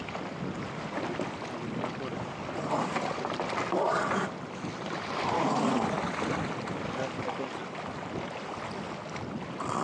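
Wind buffeting the microphone over a steady wash of open sea, with a brief louder noise about three and a half seconds in.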